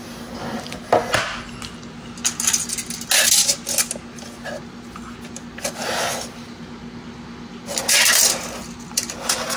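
Steel tape measure (Lichamp 25 ft) being pulled out and laid across a metal switch case. Its blade and end hook give several sharp clicks and short metallic rattles and scrapes.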